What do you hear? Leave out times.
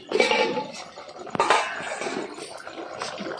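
Chicken curry boiling in an aluminium pot, a steady bubbling.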